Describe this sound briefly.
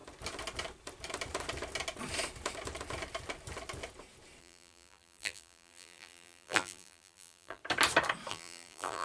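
Bench-vise work on a small axe.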